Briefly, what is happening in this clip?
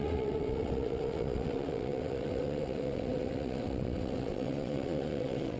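Go-kart accelerating on a track.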